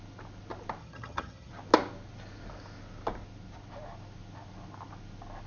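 Scattered clicks of computer controls being operated, with one sharp click about one and a half seconds in, over a steady low electrical hum.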